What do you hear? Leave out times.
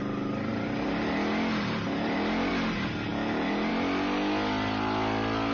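Yamaha Vixion single-cylinder motorcycle engine on its first test start after assembly, breathing through an aftermarket slip-on muffler: idling.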